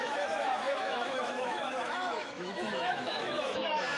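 Crowd chatter: many people talking and calling out at once, their voices overlapping into a loud, steady babble.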